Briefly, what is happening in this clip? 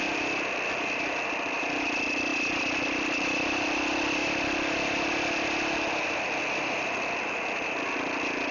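Quad (ATV) engine running under way on a dirt track.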